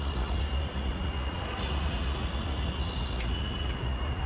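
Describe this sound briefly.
Steady rumble of city road traffic with a thin, high-pitched steady whine above it.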